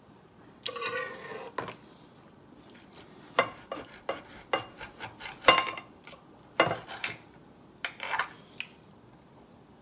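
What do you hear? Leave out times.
Chewing with small mouth clicks.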